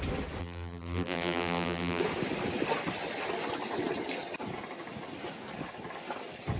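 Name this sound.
sailboat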